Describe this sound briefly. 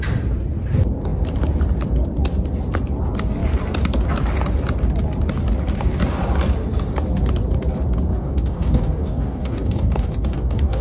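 Typing on a laptop keyboard: quick, uneven key clicks, over a low steady hum.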